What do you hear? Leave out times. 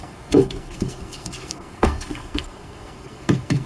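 A paintbrush clicking and tapping against a watercolour paint box and its mixing wells as paint is picked up. The taps come in scattered groups.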